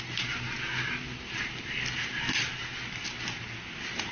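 Small clicks and taps of tools and fingers working on a tablet's internals while its ribbon cable is freed, one sharper click near the middle, over a steady low hum.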